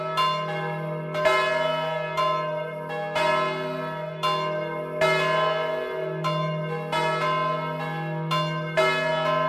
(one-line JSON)
{"title": "Court-St.-Étienne, Belgique - Les cloches", "date": "2014-07-12 19:00:00", "description": "Recording of the Court-St-Etienne bells, inside the bell tower.", "latitude": "50.64", "longitude": "4.57", "altitude": "79", "timezone": "Europe/Brussels"}